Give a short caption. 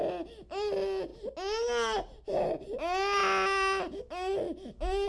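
An infant crying in a long string of short wails, each rising and falling in pitch, one after another with brief breaths between.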